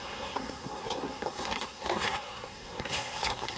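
Footsteps in snow: a handful of irregular steps and knocks, with no engine running.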